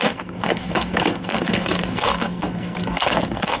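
Plastic makeup palettes and compacts clicking and clacking against each other and a clear acrylic organizer as they are shuffled and set straight in a drawer: a quick, irregular run of small clicks.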